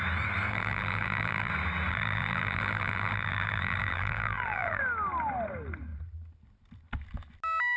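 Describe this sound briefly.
Quadcopter's electric motors and propellers buzzing steadily, heard from the onboard camera, the pitch wavering slightly with throttle.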